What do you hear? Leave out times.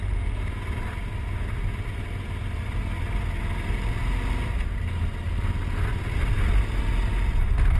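Wind rumble over the microphone of a moving motorcycle, with the Yamaha XT1200Z's parallel-twin engine underneath, its pitch rising and falling through the bends.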